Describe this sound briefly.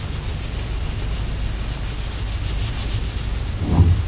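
Wax crayon scratching back and forth on paper in quick, rhythmic strokes, colouring in a background.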